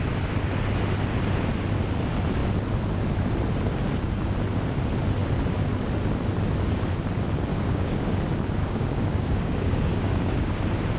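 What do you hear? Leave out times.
Jabiru J160 light aircraft in level flight: its four-cylinder Jabiru 2200 engine and propeller run at a steady low hum under a heavy, even rush of wind noise on the microphone.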